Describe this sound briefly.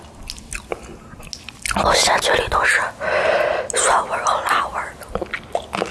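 A woman speaking softly, half-whispering, close to the microphone, in two stretches with a pause between. Wet mouth clicks and a little chewing come through between the words.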